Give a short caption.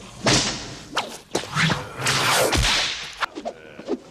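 Bullwhip cracking several times in quick succession, each sharp crack with a swish of the lash through the air. These are the whip cracks recorded for Indiana Jones's whip.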